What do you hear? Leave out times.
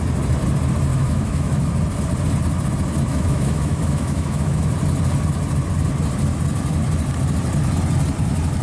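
Pontiac Ventura II's engine idling with a steady low exhaust note as the car rolls slowly along.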